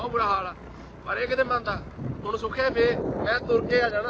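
A man talking in short phrases while riding on a motorcycle, with wind noise on the microphone and a steady low rumble from the ride underneath.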